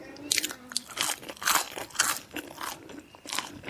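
Crunching and chewing on crispy Jollibee Chickenjoy fried chicken: a string of sharp, irregular crunches, loudest near the middle.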